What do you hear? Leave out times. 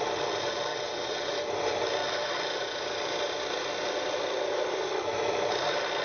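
Belt-driven homemade wood lathe running steadily while a hand-held turning chisel scrapes and cuts the spinning wooden workpiece. The cutting noise breaks off briefly several times, when the tool is lifted from the wood, while the motor keeps running.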